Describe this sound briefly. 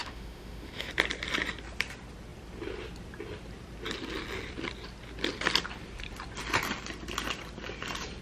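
Crunching and chewing of a crisp animal-shaped biscuit, with the foil snack bag crinkling in the hand.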